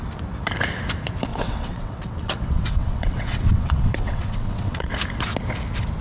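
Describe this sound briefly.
Pickleball rally drill.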